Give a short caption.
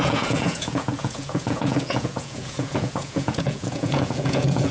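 Socket wrench with a 13 mm socket on an extension, working a fan-bracket bolt loose. Scattered sharp metal clicks.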